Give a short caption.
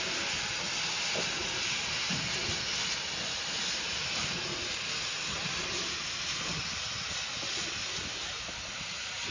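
Steam locomotive hissing steadily as it moves slowly along the track, steam escaping from low at its front end, with scattered knocks from the wheels and running gear.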